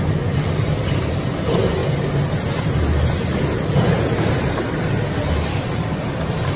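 Steady low machine rumble of a running cutting machine in the workshop, even throughout with no distinct knocks.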